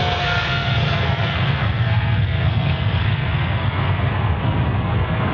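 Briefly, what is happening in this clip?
Boeing 777 freighter's twin GE90 turbofan engines at takeoff thrust as it lifts off and climbs away: a loud, steady jet roar with faint whining tones that slowly drop in pitch.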